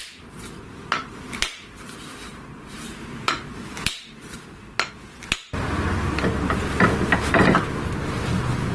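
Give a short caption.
A hammer knocked repeatedly against a wooden workbench to seat its head on a new handle: about twenty sharp knocks at uneven intervals.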